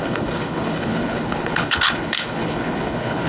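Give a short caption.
Sharp plastic clicks from a GoPro camera's waterproof housing and plastic mount parts being handled and fitted together.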